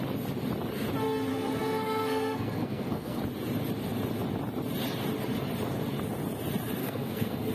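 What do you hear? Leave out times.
A train running at speed, with rail and wind noise heard from a coach doorway.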